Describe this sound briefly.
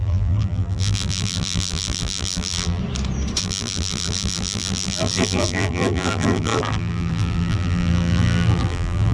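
Hand tool working padauk wood in quick back-and-forth strokes, in several runs of rapid rasping strokes.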